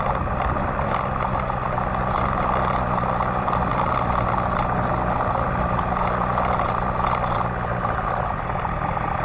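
BMW S1000XR motorcycle's inline-four engine running at a steady low speed on a sandy dirt track, under a constant rushing noise with scattered small clicks. It gets slightly quieter in the last couple of seconds.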